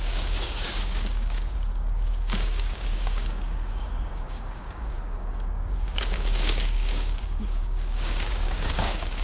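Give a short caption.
Plastic trash bags crinkling and rustling as gloved hands dig through them, with many small crackles. A low rumble lies underneath for roughly the first two-thirds.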